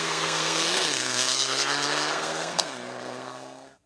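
Mitsubishi Lancer Evolution rally car's turbocharged four-cylinder engine running hard at high revs as the car passes on a gravel stage. The pitch jumps and drops about a second in, as at a gear change, with a brief sharp click near three seconds, before the sound fades out just before the end.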